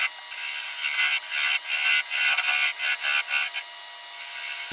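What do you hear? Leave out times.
Bowl gouge cutting live oak on a spinning wood lathe, a fluttering, hissing scrape as the tenon is turned off the base of the bowl.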